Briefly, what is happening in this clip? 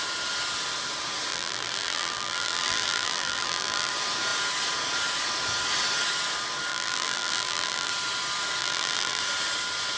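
Electric heat gun running, a steady rush of hot air with a thin whine from its fan motor, gently swelling and dipping in level as it is swept over a kayak's polyethylene hull to soften the plastic.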